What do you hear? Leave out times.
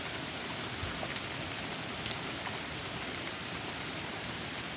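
Steady rain falling, with scattered sharper ticks of single drops landing close by.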